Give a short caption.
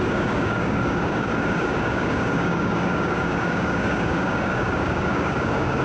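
Robin 2120 light aircraft's four-cylinder Lycoming engine and propeller droning steadily, heard from inside the cockpit in flight.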